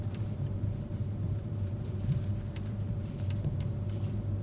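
Marker pen writing on a whiteboard: short faint scratches and taps as the letters are drawn, over a steady low electrical hum.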